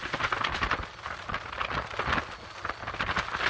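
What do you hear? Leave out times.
Sea water splashing and rushing along the hull of a small boat under way: a dense, crackling hiss like heavy rain, over a low rumble.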